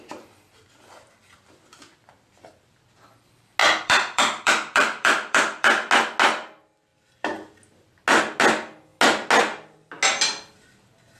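Small hammer tapping wooden pieces to seat an interlocking joint: a quick run of about a dozen light strikes, roughly four or five a second, then after a short pause a few more strikes in ones and twos. Before the hammering starts there are faint clicks of the wood pieces being handled.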